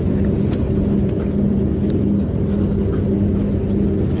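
Steady low machine hum with a constant pitched tone, with a few faint light clicks.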